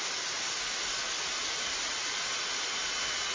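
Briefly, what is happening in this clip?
Electric core drill with a 125 mm core bit boring through a wall, running steadily under load, together with a vacuum cleaner held at the bit to pull away the dust.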